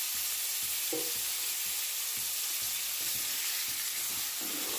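Raw chicken pieces sizzling in hot oil in a kadai. A metal spoon stirs them, scraping and knocking against the pan, with one louder knock about a second in.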